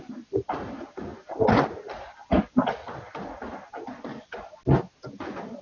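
Kicks landing on free-standing heavy bags: two louder thuds about three seconds apart, with fainter knocks of other strikes between them.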